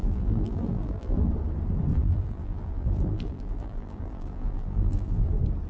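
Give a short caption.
Wood fire burning in a fireplace.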